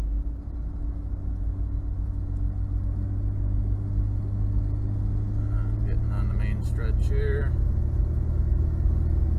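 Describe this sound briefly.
The 4.0 V6 and road noise of a 1991 Ford Explorer, heard from inside the cab as it accelerates on an automatic A4LD transmission.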